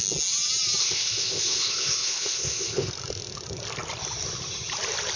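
Fly reel's drag buzzing as a hooked bonefish runs line off the spool into the backing, a high whirring that eases off two and a half to three and a half seconds in.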